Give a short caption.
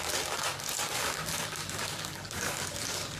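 Clear plastic wrapper crinkling and rustling as a small toy is unwrapped by hand.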